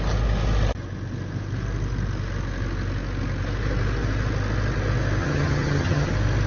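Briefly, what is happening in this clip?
Bulldozer diesel engine running steadily with a low rumble. The sound jumps abruptly in level and tone several times.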